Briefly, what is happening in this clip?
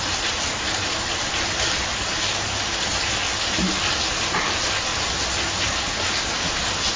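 Low, steady background hiss with many tiny crackles throughout, and one brief small knock late on.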